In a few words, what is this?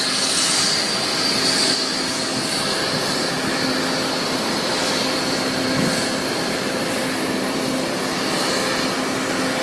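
jet engine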